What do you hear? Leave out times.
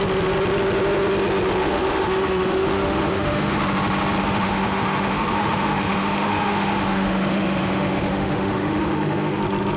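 Boat outboard motor with its cowling off, running steadily at idle on its first start of the season.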